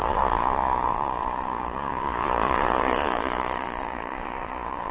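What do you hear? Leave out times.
Road traffic heard from a moving bicycle.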